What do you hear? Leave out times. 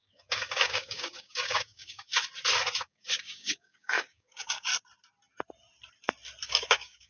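Plastic toy excavator bucket scraping and scooping sandy dirt and tipping it into a plastic toy dump truck's bed.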